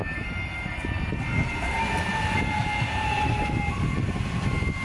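4000 class electric multiple unit passing close by, its wheels and bogies rumbling on the track. About two seconds in, a whine falls slowly in pitch as the train slows on arrival.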